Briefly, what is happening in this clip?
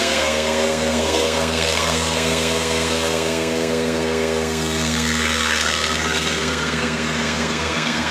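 Light bush plane's piston engine and propeller at takeoff power as it rolls along the gravel bar and lifts off, loud and steady, its pitch sliding slightly downward as it passes.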